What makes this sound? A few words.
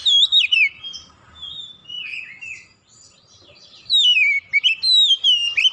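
magpie-robin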